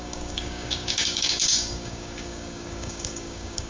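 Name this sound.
computer clicks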